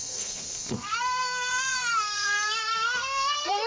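A young child crying out in pain in one long wail, starting just after a thump about a second in. He has been hurt coming down a sun-heated playground slide, which the parents think burned him.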